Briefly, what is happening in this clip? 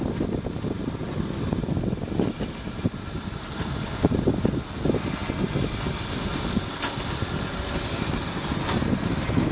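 Rail bike rolling fast along old steel rails: a steady rumble of the wheels on the track, with irregular sharp knocks as it rides over bumps in the rails.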